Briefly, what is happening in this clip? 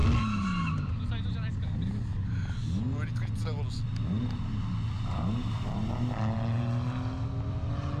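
A drifting car's engine revving up and falling back again and again, with its rear tyres squealing as they slide.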